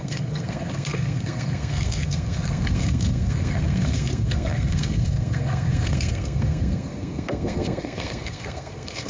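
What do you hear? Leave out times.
Water splashing and sloshing in a plastic toy dump truck's bed as it is rinsed and scrubbed by hand.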